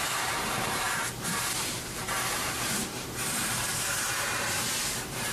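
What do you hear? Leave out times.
Graphite pencil scratching across paper in repeated strokes with short breaks, going back over a drawing's outlines to darken them.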